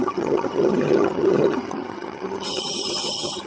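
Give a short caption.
Scuba diver breathing through a regulator underwater.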